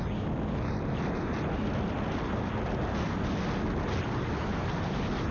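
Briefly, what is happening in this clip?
2021 Sea-Doo RXP-X jet ski's supercharged Rotax three-cylinder engine running hard at race speed. Steady, loud engine and jet-pump noise is mixed with wind and water rushing past the onboard camera.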